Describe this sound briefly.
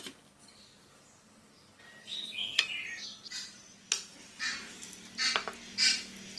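Cookware handling.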